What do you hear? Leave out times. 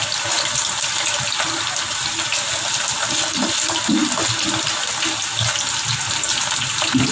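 Banana and potato pieces frying in oil in a small pan, a steady sizzle, while a spatula turns and scrapes them.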